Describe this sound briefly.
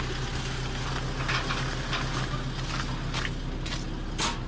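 Excavator's diesel engine idling steadily.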